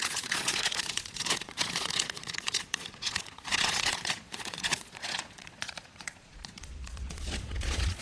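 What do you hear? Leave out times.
Close, irregular crinkling and rustling of something being handled, like a bag or packaging being crumpled.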